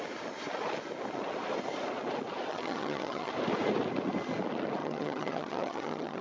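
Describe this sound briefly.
Boeing 737 MAX 8's CFM LEAP-1B jet engines running at take-off power, a steady rushing noise with a faint whine, buffeted and distorted by wind on the microphone.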